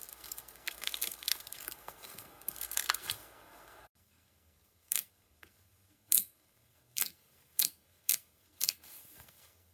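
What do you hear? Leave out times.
Hands working clay and slime. First a dense run of crackling and crunching as soft pastel clay is squeezed.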